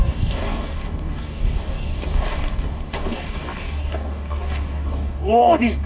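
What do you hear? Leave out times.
A hooked redfin perch splashing at the surface while it is reeled in on a spinning reel.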